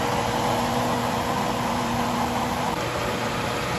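A covered frying pan of vegetables simmering: a steady hiss with a low hum under it, which changes a little about three seconds in.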